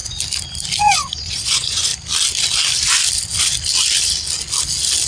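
Macaque chewing and biting into a firm green mango, giving irregular crunching. A brief falling chirp about a second in.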